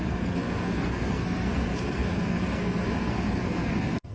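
Steady whirring machine noise with a low hum and a faint high tone. It cuts off abruptly near the end, leaving a quieter hiss.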